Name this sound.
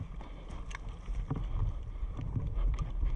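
footsteps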